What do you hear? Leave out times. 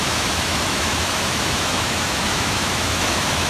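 Waterfall pouring steadily into its pool: an even, unbroken rush of falling water.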